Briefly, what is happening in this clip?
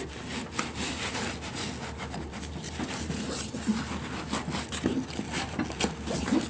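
Padded nylon fabric rustling and rubbing as hands work a bag's center divider into place and press its Velcro tabs down inside the bag.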